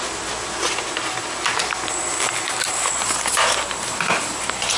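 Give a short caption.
Irregular small clicks and knocks from handling a plastic jug of green tea at a mini fridge, with the phone camera bumped about.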